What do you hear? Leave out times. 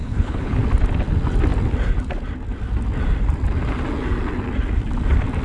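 Mountain bike descending a trail: tyres rolling over dirt and stones, with frequent short knocks and rattles from the bike over bumps. Wind buffets the microphone throughout.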